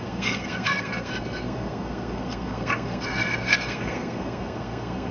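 Light rubbing and scraping of hands handling an aluminium heat-sink cover as it is turned over, in two short spells about half a second in and around two and a half to three and a half seconds in, with a couple of small clicks, over a faint steady low hum.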